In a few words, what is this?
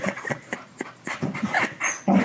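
dog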